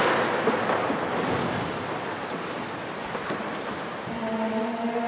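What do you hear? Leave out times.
A mixed church choir between pieces.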